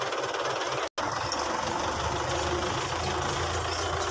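Belarus tractor's diesel engine running steadily under way, with a brief dropout of all sound about a second in.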